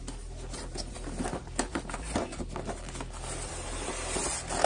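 A cardboard box being opened by hand: scraping and rustling of the flap and lid, then crinkling of the plastic-wrapped contents as they are pulled out near the end.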